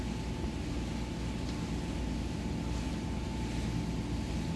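Motorboat engine running steadily at towing speed, a constant hum over the rush of the wake behind the boat.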